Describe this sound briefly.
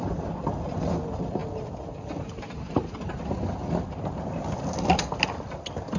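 EZGo 36-volt electric golf cart driving over grass and gravel.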